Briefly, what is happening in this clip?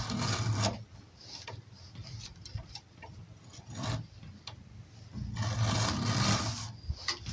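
Stiff, almost raw cowhide lace being pulled through a hand lace skiver (descarnadora), its blade shaving the lace against a roller.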